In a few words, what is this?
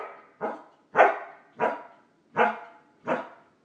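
dog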